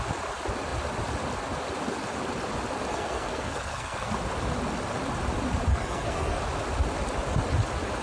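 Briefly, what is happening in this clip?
Steady rush of flowing mountain water from streams and waterfalls.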